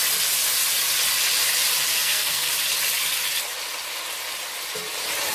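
Chicken pieces sizzling as they fry in hot oil in a pot, being stirred with a wooden spoon. The sizzle is steady and turns a little quieter about three seconds in.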